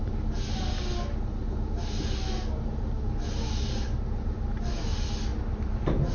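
Meitetsu 6000 series electric train heard from inside the passenger car while running between stations: a steady low rumble with a hiss that swells and fades about every second and a half, and a few sharp clicks near the end.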